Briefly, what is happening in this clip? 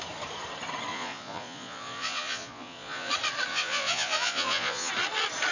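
Motor and drivetrain of a radio-controlled scale crawler truck whining as it crawls.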